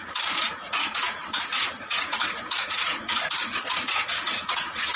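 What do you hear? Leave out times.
Desi atta chakki, a stone flour mill driven by an old diesel engine, running steadily with a rapid, even clatter.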